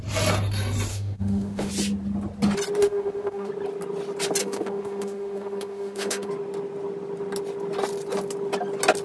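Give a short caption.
Craft knife slicing thin gampi paper along a cork-backed metal ruler on a cutting mat: faint scrapes and light clicks as the blade is drawn and the ruler and paper are shifted, over a low steady hum that changes pitch a few times.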